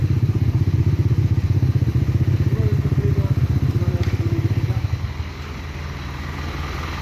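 Motorcycle engine idling close by with a rapid pulsing beat, which drops away about five seconds in, leaving a quieter, steadier truck engine idle.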